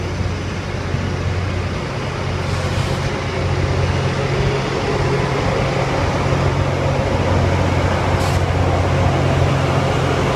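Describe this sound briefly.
Loram rail grinder train rolling slowly past.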